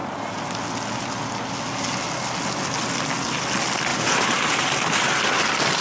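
Jeep Rubicon driving slowly over a rutted, frozen grassy track: tyres and engine rumbling over rough ground with wind noise on the phone's microphone, growing louder about three and a half seconds in.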